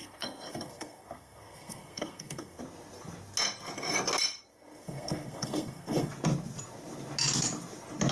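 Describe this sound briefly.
Four-jaw lathe chuck being worked by hand: a steel T-handle chuck key and the chuck jaws clinking, clicking and scraping at irregular intervals, with quiet gaps between.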